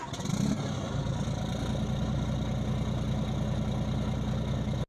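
A vehicle engine running steadily with an even low pulsing, swelling briefly just under a second in, then cutting off suddenly about five seconds in.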